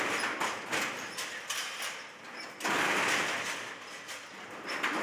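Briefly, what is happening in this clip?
Corrugated steel rolling shutter worked up and down by hand on a new installation.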